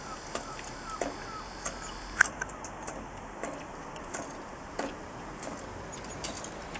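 Blackbird pecking mealworms from a feeding dish: irregular sharp taps and clicks of its beak against the dish, the loudest about two seconds in.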